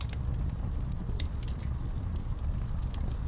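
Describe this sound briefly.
Logs burning in a fireplace: a steady low rumble of flame under irregular crackles and pops.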